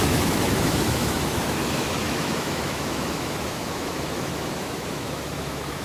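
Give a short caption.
Small ocean waves breaking and washing up a sandy beach.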